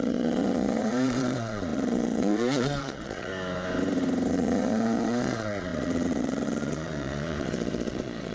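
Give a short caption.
Motorcycle engine running under way, its pitch climbing and dropping several times as the throttle is opened and closed.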